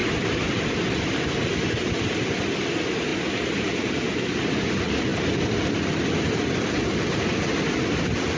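Small ocean waves breaking and washing onto a sandy beach, a steady rushing surf with no single crash standing out.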